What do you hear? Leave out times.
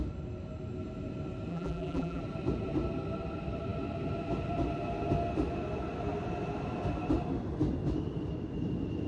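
Korail Seoul Subway Line 1 electric train passing through the station without stopping.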